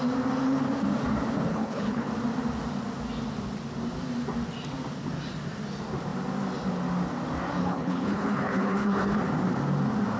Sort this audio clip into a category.
Sound effects > Vehicles